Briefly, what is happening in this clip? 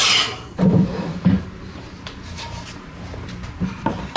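A sanding block rubbed back and forth by hand, with 220-grit paper, along the edge of an African mahogany door frame piece, in quick regular strokes.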